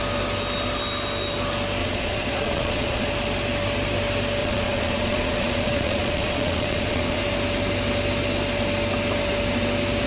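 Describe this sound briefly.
Sliding-table saw's motor and blade running steadily, a constant whirring hum with one steady tone through it.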